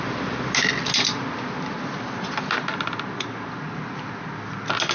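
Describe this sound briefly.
Metal snips cutting sheet lead in sharp clicks, with cut lead pieces clinking as they are handled and dropped.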